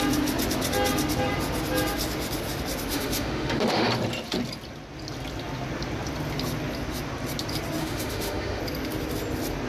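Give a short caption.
Brush scrubbing small steel pistol parts in a tub of soapy water, with water dripping and splashing.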